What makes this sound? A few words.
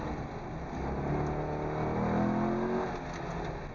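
car engine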